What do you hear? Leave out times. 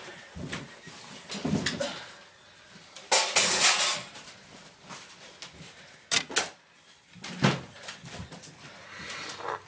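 Irregular thuds and clattering slams of wrestlers' bodies hitting a homemade wooden ring and its ropes, in a small echoing room.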